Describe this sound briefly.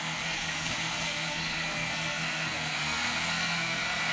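A John Deere row-crop tractor's diesel engine runs steadily under load, pulling a planter.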